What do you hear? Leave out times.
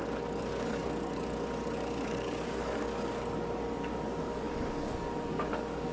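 A spindle sander runs with a steady hum while the curved edge of a wooden chopping board is sanded against its drum.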